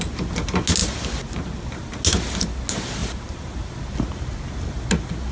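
Lock pick and tension wrench working in a Medeco Keymark SFIC lock cylinder: scattered small metallic clicks and brief scrapes, the loudest click about two seconds in.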